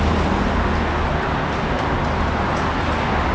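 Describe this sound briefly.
Road traffic: a steady wash of tyre and engine noise.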